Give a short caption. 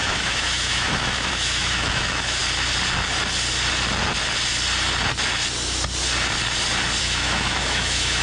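Electric arc burning on the steel of a truck axle housing at its spring perch: a steady hiss over a low steady hum.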